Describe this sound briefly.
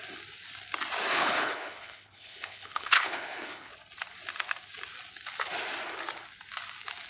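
Dry, powdery red dirt scooped by hand and poured back into a plastic basin.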